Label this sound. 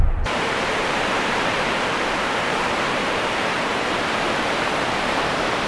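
river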